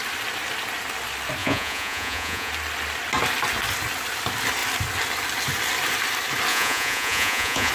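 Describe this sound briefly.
Pork belly and chicken wings sizzling steadily in oil in a frying pan as they brown, stirred with a wooden spatula. A few sharp knocks come through the sizzle.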